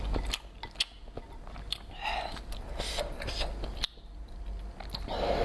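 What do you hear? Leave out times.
Close-miked eating of spicy malatang noodles: chewing and biting with many small smacking mouth clicks, and chopsticks scraping in a glass bowl of dipping sauce.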